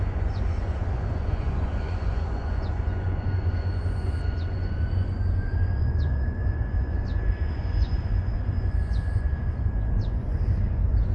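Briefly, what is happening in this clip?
Distant Korail 7500-class diesel locomotive pulling a passenger train away, heard as a steady low rumble.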